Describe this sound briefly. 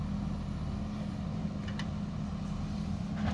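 JCB 3DX backhoe loader's diesel engine running under load as the backhoe digs through soil and roots, with scattered sharp clanks and knocks from the bucket and arm.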